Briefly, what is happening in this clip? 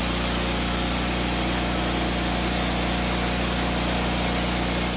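Wood-Mizer LT40HD portable bandsaw mill's engine running steadily, an even hum of several tones.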